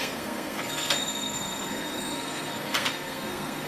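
Cardstock paint sample strips being set down and slid into place on a picture frame's glass: three light taps over a faint steady hiss.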